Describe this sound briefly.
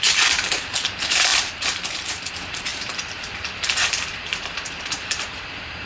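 Foil wrapper of a 2018 Panini Select football card pack torn open by hand.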